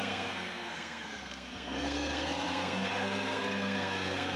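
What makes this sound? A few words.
bulldozer engine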